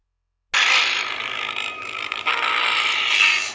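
Loudspeaker of a home-built transistor FM radio putting out a loud, noisy hiss with crackle. It starts suddenly about half a second in, wavers twice in the middle and cuts off just before the end.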